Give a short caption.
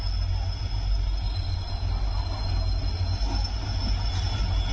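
Locomotive-hauled express train approaching, a low rumble that grows slightly louder.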